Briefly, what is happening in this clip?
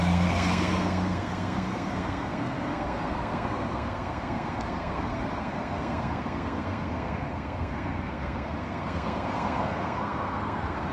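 Allegro high-speed electric train (Sm6, an Alstom Pendolino) approaching with a growing rumble.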